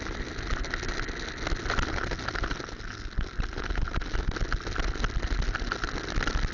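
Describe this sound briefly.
Go-kart engine running hard under the driver, its level rising on the straights and dropping at the corners several times, with a constant clicking rattle from the kart's vibration.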